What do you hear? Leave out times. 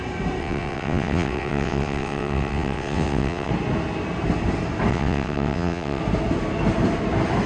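A train passing.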